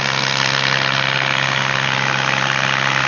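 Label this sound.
tractor engine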